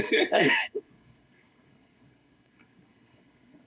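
A man laughing in several short breathy bursts during the first second, then near silence.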